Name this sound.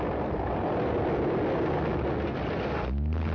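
military vehicles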